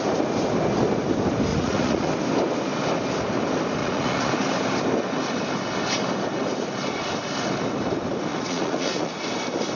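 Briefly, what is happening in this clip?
Renault 155.54 Turbo tractor's diesel engine running steadily under load, driving a flail hedge-cutter that is cutting through a hedge: a continuous drone mixed with the thrash of the flails.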